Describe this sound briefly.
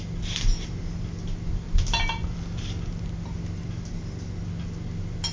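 Metal lathe parts clinking as they are handled, with a stepped metal pulley being fitted onto the headstock: a few short, spaced clinks that ring briefly, over a steady low hum.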